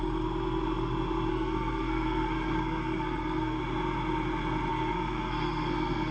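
CNC lathe spindle running steadily at 2500 RPM during a light finishing cut in aluminium, with a constant motor hum and whine.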